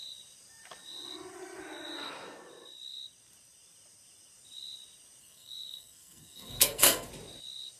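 Night-time background with a cricket chirping about once a second. There is a soft, hazy sound between about one and three seconds in, and a short, loud, sharp noise about seven seconds in.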